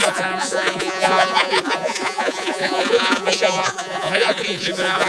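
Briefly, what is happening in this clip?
A group of children talking and calling out at once, many voices overlapping in excited chatter.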